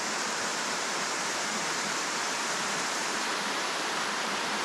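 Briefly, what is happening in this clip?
River water flowing past, a steady even rush with no breaks.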